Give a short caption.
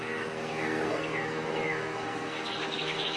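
Osprey calling.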